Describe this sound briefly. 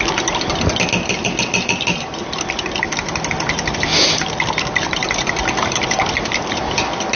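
Eggs being beaten with a fork in a glass jug.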